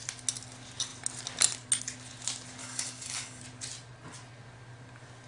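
Small objects being handled and picked up from a tabletop: irregular light clicks, taps and rustles of paper or foil, the sharpest about a second in, over a steady low hum.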